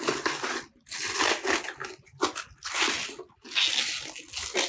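Plastic stretch wrap on a computer monitor crinkling and rustling as it is handled and pulled off, in a series of short irregular bursts about a second apart.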